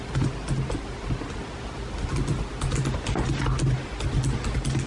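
Typing on a computer keyboard: irregular keystrokes as a web search is typed in.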